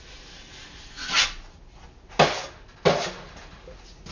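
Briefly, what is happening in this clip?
Metal drywall taping knife scraping joint compound across the wall.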